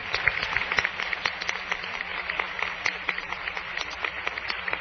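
Audience applauding, with many hands clapping at once. It starts suddenly right after a speech ends and keeps going steadily.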